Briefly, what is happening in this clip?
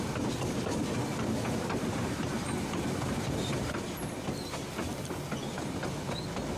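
Streamlined diesel passenger train running along the track, a steady rumble with irregular clicks of the wheels passing over rail joints.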